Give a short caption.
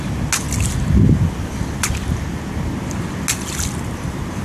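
A toddler's sneakers stomping and splashing in a shallow puddle on blacktop.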